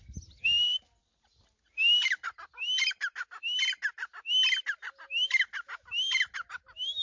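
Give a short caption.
Irani teetar (a partridge) calling.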